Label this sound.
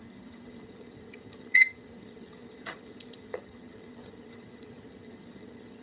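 weather station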